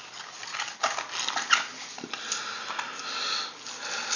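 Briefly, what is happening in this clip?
Plastic snuffer bottle working in a wet gold pan, sucking up gold flakes.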